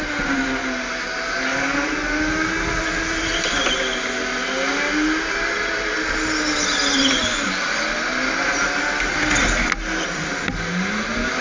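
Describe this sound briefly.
Go-kart motor heard from the driver's seat, running as one pitched note with overtones that holds steady.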